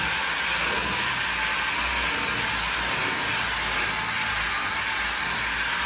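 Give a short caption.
Orbital sander running continuously against a car's front fender: a steady hiss with a faint, slightly wavering whine.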